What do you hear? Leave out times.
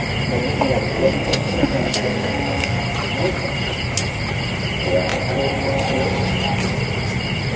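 Crickets and other night insects chirping in a steady, faint chorus, with a few soft clicks over it.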